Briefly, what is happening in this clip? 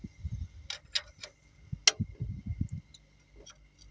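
Irregular metallic clicks and clinks of hand tools on the valve gear of a Cummins NT855 diesel engine during tappet adjustment.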